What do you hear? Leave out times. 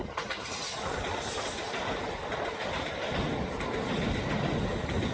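Kintetsu electric train passing close by.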